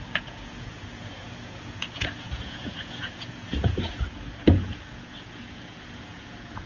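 Soft thumps and light scuffling of a wolf pup playing on carpet, with a cluster of thumps about four seconds in, the loudest near the five-second mark.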